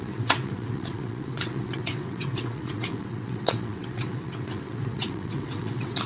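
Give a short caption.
Tarot cards being shuffled by hand.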